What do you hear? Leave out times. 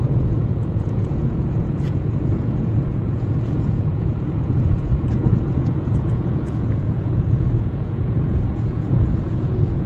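Steady low rumble of a car driving on a wet road, heard from inside the cabin: tyre and road noise, with a few faint ticks.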